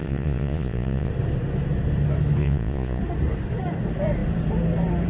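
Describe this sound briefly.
Engine and road rumble heard from inside a moving vehicle.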